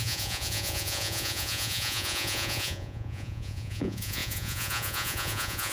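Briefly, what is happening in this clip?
A strip of abrasive cloth worked back and forth around the steel tubing of a cart frame, scrubbing off mill scale: a rasping rub with a faint steady ringing tone. It comes in two long loud stretches with a pause between.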